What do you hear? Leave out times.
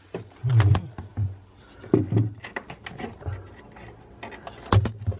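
Plastic rear cover panel inside a fridge-freezer being worked loose and handled: an uneven run of clicks, knocks and scraping of plastic.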